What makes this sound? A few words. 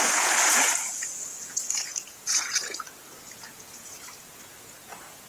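cast net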